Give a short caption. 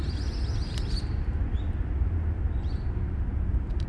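Steady low outdoor rumble with faint small clicks from a kitten lapping water and chewing kibble and raw meat.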